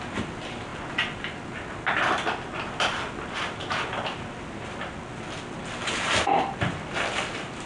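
Light clicks, rattles and scrapes of a plastic lye container being handled and its lid twisted, with a louder clatter about six seconds in.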